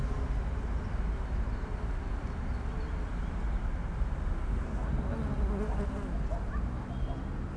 Kos, Greece, meadow
small meadow in the town. I have normalized the recording for louder sounds...
13 April 2016